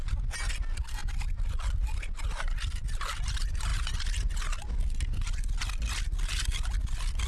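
Machete blade being scraped back and forth on a concrete surface to sharpen it: repeated gritty rasping strokes over a steady low rumble.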